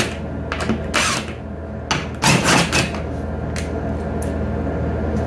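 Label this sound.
impact driver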